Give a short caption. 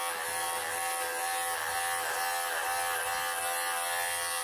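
Cordless electric pet clippers running with a steady buzz while shaving a cat's long belly fur. The pitch dips briefly several times as the blade works through the fur.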